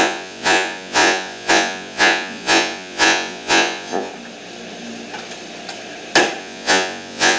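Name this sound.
hammer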